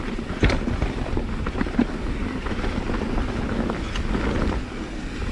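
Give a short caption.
Wind rushing over an action camera's microphone while a mountain bike rolls fast down a dirt trail, with frequent clattering knocks from the bike over rocks and bumps.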